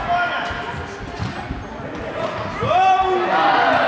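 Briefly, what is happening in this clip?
Football kicked and bouncing on a sports-hall floor with sharp, echoing knocks, while children and spectators shout and call out.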